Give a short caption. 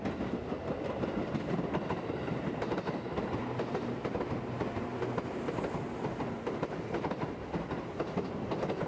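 Seibu 4000-series electric train passing close by, its wheels clattering over rail joints and points.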